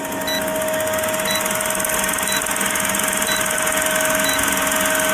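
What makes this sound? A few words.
film projector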